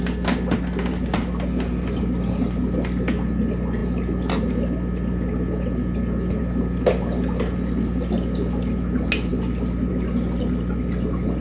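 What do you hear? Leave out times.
Aquarium aeration running: water bubbling and dripping over a steady low hum of the tank's equipment, with a few sharp clicks.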